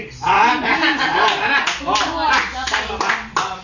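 Several people's voices overlapping, called out during a group guessing game, with a few sharp handclaps in the second half.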